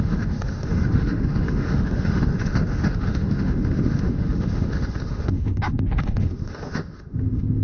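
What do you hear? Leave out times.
Wind buffeting an action camera's microphone over the rumble of a tow vehicle pulling a boat trailer across snow and ice.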